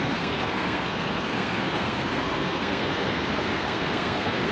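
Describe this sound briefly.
Mountain stream rushing steadily close by, an even wash of water noise with no breaks.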